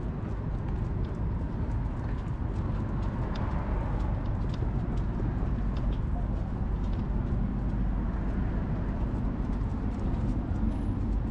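Steady low rumble of city traffic and the body-worn camera moving, with scattered light clicks of footsteps on the pavement during a walk with a leashed dog.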